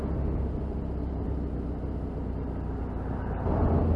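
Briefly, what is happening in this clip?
Onboard sound of a motorcycle being ridden.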